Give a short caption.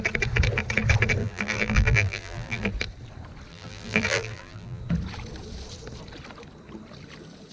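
Single-blade paddle strokes driving a sprint canoe: the blade splashing and pulling through the water, with wind buffeting the microphone.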